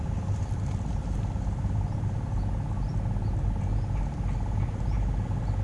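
A steady insect trill, one unbroken pulsing buzz, over a low rumble of wind or handling noise on the microphone. A few short, faint high chirps come in the middle.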